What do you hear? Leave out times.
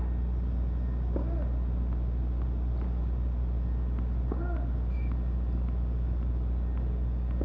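A steady low hum with several fixed low pitches, with faint short sounds over it and two sharp knocks close together late on.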